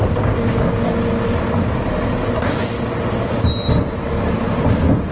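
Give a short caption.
The diesel engine of a Peterbilt 320 recycling truck runs raised to drive the Labrie automated side-loader arm's hydraulics. A steady whine comes and goes as the arm lifts and tips carts.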